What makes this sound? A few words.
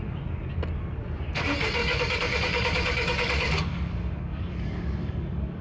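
car starter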